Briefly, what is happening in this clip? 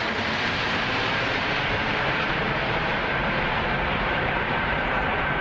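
Antonov An-225 Mriya's six Ivchenko-Progress D-18T turbofans at climb-out, a loud jet roar passing overhead and receding.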